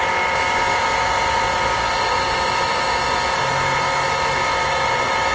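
Electric heat gun running steadily with a constant fan whine while it shrinks heat-shrink tubing over soldered wire joints.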